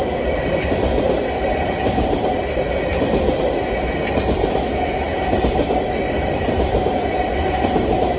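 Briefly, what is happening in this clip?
Freight train of tank cars rolling past close by: a steady rumble of steel wheels on the rails.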